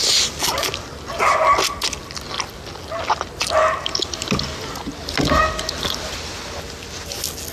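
Close-up eating sounds: a mouthful of instant noodles slurped and then chewed, with irregular wet smacks and a few sharp clicks, the loudest about five seconds in.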